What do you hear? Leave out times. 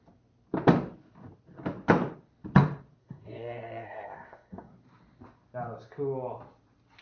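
Hollow plastic knocks and clicks as the hood and nose shell of a Power Wheels toy Corvette is pressed and fitted onto the body.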